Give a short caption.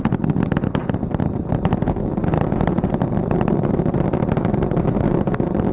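Rocket exhaust from the Space Launch System's four RS-25 core-stage engines and two solid rocket boosters, heard from the ground during ascent: a steady, deep rumble laced with dense crackling.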